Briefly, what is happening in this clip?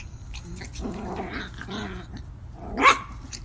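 Maltese puppies barking and growling in play.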